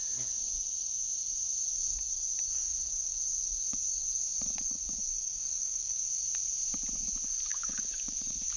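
Steady high-pitched insect drone over a low rumble, with a few short soft handling knocks and rustles.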